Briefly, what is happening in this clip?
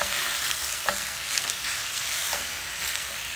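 Snow pea leaves stir-frying with garlic in hot canola oil in a metal pan: a steady sizzle with the clicks and scrapes of a wooden spatula stirring.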